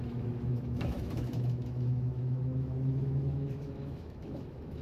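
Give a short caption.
Inside a moving ZiU-682 trolleybus: the electric traction drive hums, its pitch rising and falling as the vehicle speeds up and slows, with road noise and the body's knocks and rattles over bumps.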